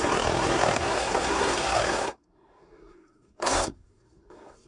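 Cordless power saw cutting PVC drain pipe to shorten it: a loud cut of about two seconds that stops suddenly, then a second brief burst of cutting about a second and a half later.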